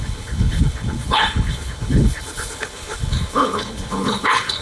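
Eight-week-old puppy giving two short, sharp barks about three seconds apart.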